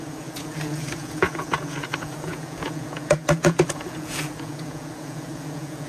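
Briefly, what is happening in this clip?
Swarm of honey bees buzzing in a steady drone around their disturbed comb.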